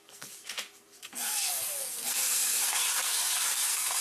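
A steady hissing noise starts about one and a half seconds in and keeps going.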